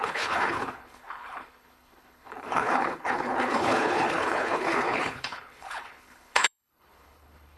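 Rasping strokes of hand abrasion along a spring-steel machete blade as its bevel is shaped: two short strokes, then one long stroke of about three seconds, a short one, and a sharp click before the sound cuts off suddenly to a faint low hum.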